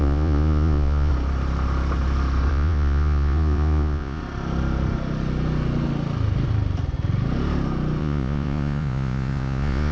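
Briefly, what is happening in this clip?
Motorcycle engine running on the move, its pitch rising and falling with the throttle.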